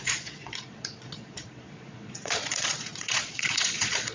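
Plastic packaging crinkling as it is handled: a run of short crisp rustles from about halfway through. Before that there are only faint light ticks.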